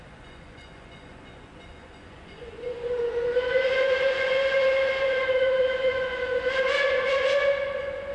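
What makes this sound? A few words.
steam whistle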